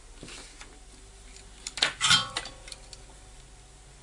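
Small metal tools handled on a workbench: a brief clinking clatter about two seconds in, with a faint click shortly after the start, as one tool is put down and the soldering iron taken up.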